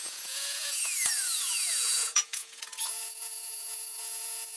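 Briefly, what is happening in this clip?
Evolution toothed-blade metal-cutting chop saw cutting through thick-walled steel box section several times, its motor whine falling away as the blade spins down after cuts.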